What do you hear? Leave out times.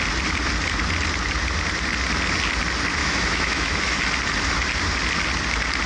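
Car driving along a narrow lane: steady engine and tyre noise on the road surface, with a heavy low rumble and a hiss that do not let up.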